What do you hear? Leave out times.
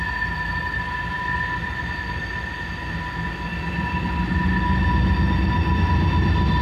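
Diesel locomotives of an approaching freight train.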